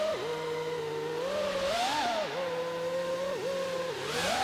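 FPV freestyle quadcopter's brushless motors and propellers whining at a steady high pitch, the pitch dipping and swinging back up several times as the throttle is eased and punched.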